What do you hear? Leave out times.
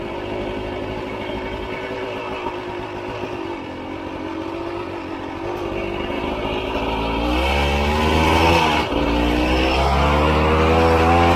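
Honda CRM250 two-stroke single-cylinder dirt bike engine running under way.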